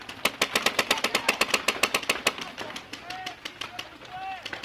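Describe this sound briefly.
Paintball markers firing in rapid bursts of shots with short pauses between them.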